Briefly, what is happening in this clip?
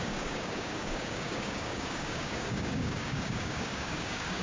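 Steady rain falling, with low rolls of thunder rumbling several times.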